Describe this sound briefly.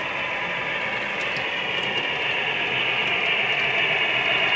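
HO-scale model freight train led by two ALCo RS27 diesels, running on the layout's track with its locomotives and cars rolling past. A steady, tinny running noise with faint clicks grows louder as the train nears and is loudest as it passes.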